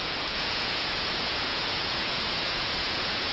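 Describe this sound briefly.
Loud, steady hiss of static like white noise, unchanging in level and colour.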